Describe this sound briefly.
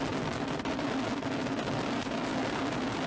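Dense fireworks barrage: many bangs overlap into a steady, loud rumble, with a fine crackle throughout from the salvo.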